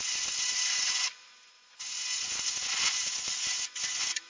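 Arc of a stick welder crackling as a 2 mm electrode lays a bead on steel plate, fed by an Einhell CEN 2000 transformer welder. The arc cuts out for over half a second a little over a second in and twice briefly near the end, striking up again each time.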